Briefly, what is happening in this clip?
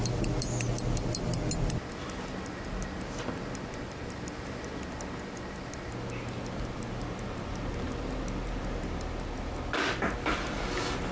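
Mechanical watch movement (Rolex calibre 1556) ticking with its balance running.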